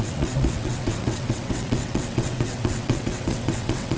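Coloured pencil stroking lightly and quickly across drawing paper, a soft scratching at about five short strokes a second. This is very light-pressure shading, a layer of blue laid over a pale buff colour.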